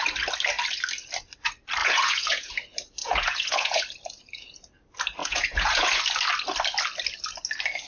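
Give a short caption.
Hands scrubbing fruit and vegetables in a plastic basin of water: irregular splashing and sloshing.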